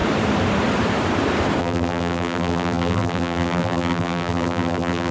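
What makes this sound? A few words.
flowing water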